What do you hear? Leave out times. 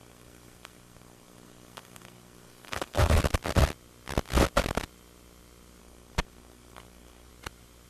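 Audio channel of an analog FPV video link: a steady hiss with a low hum, broken by several short, loud bursts of static as the radio signal breaks up during the flight.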